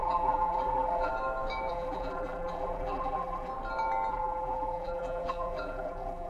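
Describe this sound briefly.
Wind chimes ringing, long tones at several pitches starting at irregular moments and overlapping.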